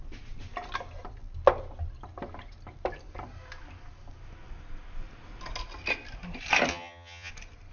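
Wooden spoon stirring pork pieces in water inside an aluminium pressure cooker, with irregular knocks and clinks against the pot and the sloshing of water. A low steady hum runs underneath.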